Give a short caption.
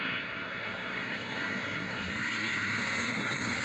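Airbus A320-214 jet on landing, its CFM56 turbofan engines giving a steady whine and rush that grows louder as the airliner flies low past and touches down on the runway.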